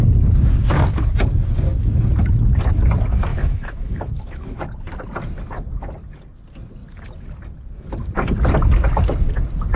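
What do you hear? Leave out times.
A small fishing boat on open water: wind rumbling on the microphone, with water lapping and many small knocks and splashes against the hull.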